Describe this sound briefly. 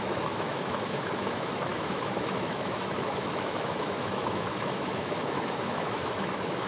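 Small rocky stream spilling over a low cascade into a shallow pool: a steady, even rush and splash of running water.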